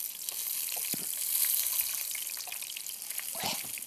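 Breaded fish fillet shallow-frying in hot oil in a pan: a steady sizzle that swells about one and a half seconds in, with a couple of brief knocks from a metal spoon in the pan.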